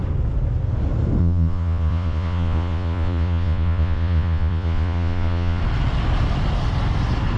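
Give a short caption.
Motorbike riding at road speed: wind buffeting the microphone over the engine and tyre noise, a loud, steady low rumble.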